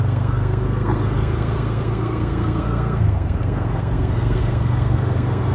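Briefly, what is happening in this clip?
TVS Raider 125's single-cylinder engine running steadily as the motorcycle cruises, with wind noise over it.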